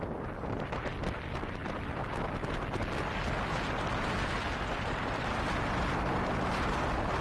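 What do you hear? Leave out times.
Wind buffeting the microphone of a camera riding on a moving cruiser motorcycle, over the bike's engine running at road speed.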